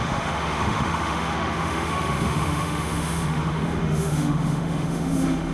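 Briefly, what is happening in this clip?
Diesel engine of a rear-engine school bus idling steadily.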